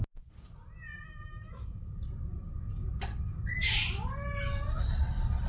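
Kitten meowing twice: a short, even call about half a second in, then a longer call that bends in pitch about three and a half seconds in.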